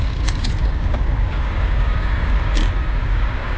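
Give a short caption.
Wind noise on the microphone of a moving camera, with road traffic.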